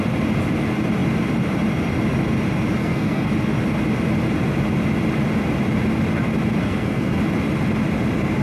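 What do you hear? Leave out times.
Steady cabin noise of a Boeing 737 airliner on descent, the jet engines and rushing airflow heard from inside the cabin, with a faint steady whine above it.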